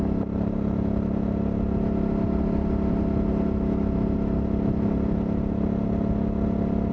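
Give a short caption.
Honda Africa Twin 1100 DCT's parallel-twin engine on its stock exhaust, running steadily at cruising speed. The engine note holds nearly constant.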